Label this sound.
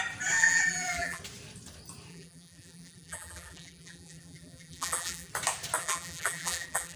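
rooster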